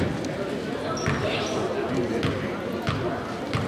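A basketball bounced four times on a hardwood gym floor, the last three about two-thirds of a second apart, over a background of gym chatter and voices.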